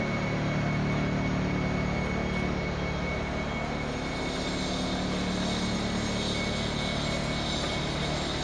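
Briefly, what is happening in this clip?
Steady industrial machinery noise: a constant low hum under a broad rushing noise, with a thin high whine held steady over it.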